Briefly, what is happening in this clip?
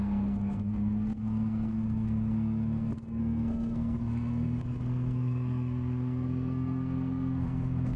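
Yamaha MT-09 SP's inline three-cylinder engine heard on board at steady riding speed. Its note rises and falls slowly with the throttle, with a few brief dips in pitch along the way.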